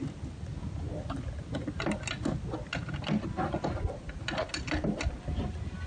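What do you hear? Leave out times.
Irregular small metallic clicks and taps as a Phillips screwdriver turns screws into a steel locking fuel door.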